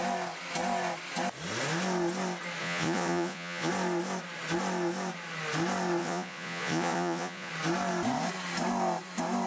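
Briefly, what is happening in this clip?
Car engine revved hard over and over by pumping the gas pedal with the car standing still.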